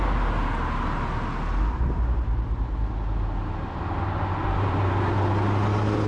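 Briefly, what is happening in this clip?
A string of cars accelerating past on a wet road, with tyre hiss. The engine notes climb and drop back as they change gear, and the sound breaks off and restarts several times.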